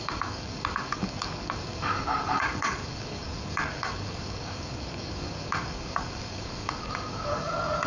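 Plastic buttons on a Taffware Bluetooth alarm clock clicking as they are pressed to set the alarm minutes: about a dozen sharp clicks at uneven intervals, the two loudest about two and a half seconds in.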